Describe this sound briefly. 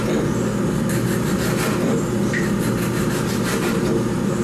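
Small knife slicing a tomato on a wooden cutting board.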